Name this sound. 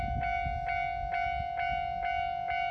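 railroad crossing bell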